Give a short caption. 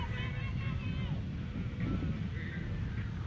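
ATV engine running as it rides a muddy trail, a steady low rumble, with wind buffeting the microphone.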